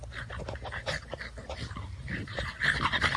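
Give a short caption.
Two French bulldogs play-fighting and panting.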